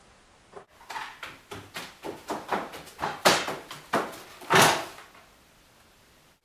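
Footsteps on a wooden floor coming closer: a quick run of knocks, about four a second, growing louder, ending in a heavier thud about four and a half seconds in as a large bundle of cord lands on a wooden table.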